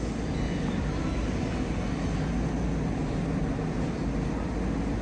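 Steady low rumble of a large store's background noise, even throughout with no distinct events.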